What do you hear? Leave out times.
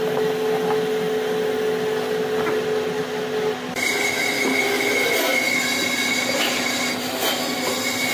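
Steady machine hum with a steady high whine, broken by a few sharp knocks and clicks from handling things on a wooden workbench.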